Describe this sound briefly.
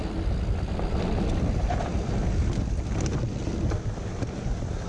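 Wind buffeting the camera microphone over the steady rumble of a mountain bike's tyres rolling over a dirt singletrack, with a few light clicks and rattles from the bike.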